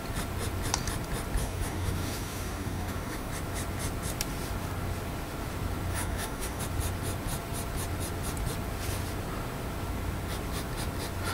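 Black Col-Erase coloured pencil scratching on paper in runs of quick, short vertical hatching strokes, faint.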